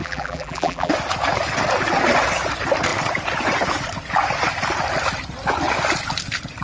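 Feet wading through shallow muddy water, sloshing and splashing, quieter near the end.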